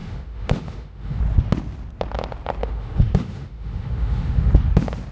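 Aerial firework shells bursting: about seven sharp bangs at irregular intervals, some in quick pairs, over a continuous low rumble.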